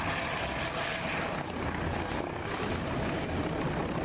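Light helicopter with a shrouded tail rotor hovering low: steady rotor and engine noise with a pulsing low chop and a thin, constant high whine.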